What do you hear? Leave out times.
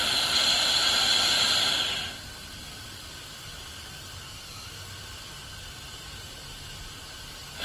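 Steam hissing loudly out of an 1890s Atlas automatic stationary steam engine around its cylinder.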